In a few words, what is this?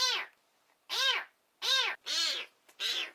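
cat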